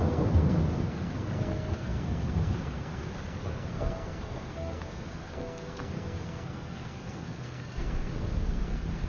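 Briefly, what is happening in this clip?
Thunderstorm ambience.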